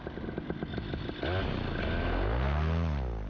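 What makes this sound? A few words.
paramotor engine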